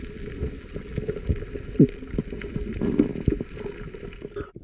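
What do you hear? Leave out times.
Water sloshing and gurgling.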